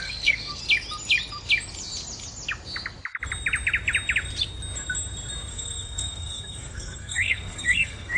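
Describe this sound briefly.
Small birds chirping and trilling in quick, repeated phrases, several calling over one another.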